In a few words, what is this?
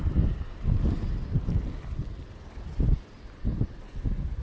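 wind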